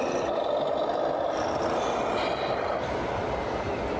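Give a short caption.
Steady din of a busy exhibition hall at an RC model show, with radio-controlled model trucks driving on the course.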